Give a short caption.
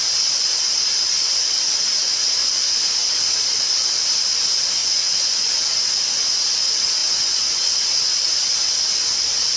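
Steady static hiss, high-pitched and unchanging in level.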